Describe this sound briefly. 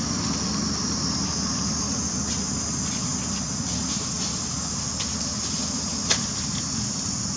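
Steady outdoor ambience: a constant high-pitched drone over a low rumble, with a few sharp clicks.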